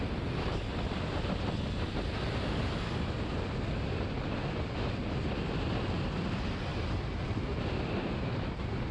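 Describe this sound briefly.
Steady wind rush buffeting the microphone on a moving Kymco KRV 180 scooter, with the scooter's engine running underneath.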